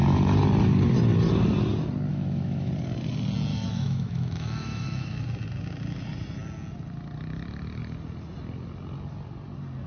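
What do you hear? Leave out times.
Small kids' motocross bike, a Honda CRF110 with a four-stroke single-cylinder engine, revving hard as it rides close past, its pitch rising and falling.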